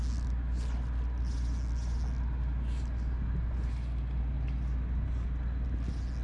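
Wind buffeting the microphone over open water: a steady, loud rumble with hiss, and a few brief swishes near the start, around one and a half seconds in and near the end.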